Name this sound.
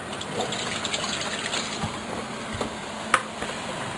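machine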